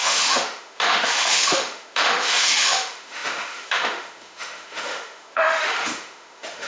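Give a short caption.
Hand plane cutting shavings from a hardwood strip in repeated strokes, each a short rasping swish.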